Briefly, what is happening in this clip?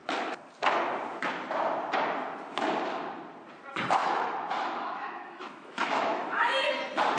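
Padel rally.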